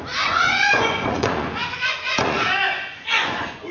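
Several dull thuds of bodies hitting the wrestling ring's canvas during a submission hold, over high-pitched yells and cries.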